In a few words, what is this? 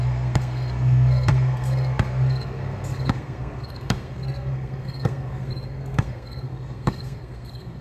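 basketball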